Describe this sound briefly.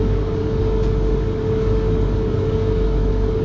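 South Western Railway suburban electric train running at a steady speed, heard from inside a coach: an even rumble of wheels on track with a slow regular pulsing, and a constant whining tone.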